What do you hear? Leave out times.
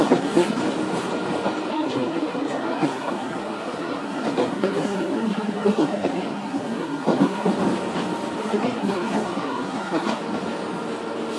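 Onboard running sound of Nishitetsu 313 series car 365, heard over its motor bogie. A steady whine from the cardan-drive traction motor and gearing sits over the wheel and rail noise, with scattered rail-joint clacks.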